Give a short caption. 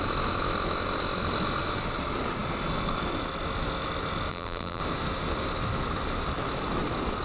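Yamaha Lander 250 single-cylinder four-stroke motorcycle engine running steadily at cruising speed, heard under loud, continuous wind rush on a helmet-mounted camera.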